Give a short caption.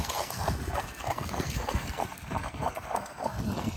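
Footsteps and paws crunching on a coarse gravel shore: a dense, irregular patter of short crackly steps, over a low wind rumble.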